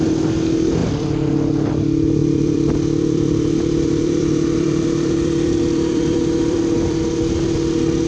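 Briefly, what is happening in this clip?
Quad bike (ATV) engine running under way.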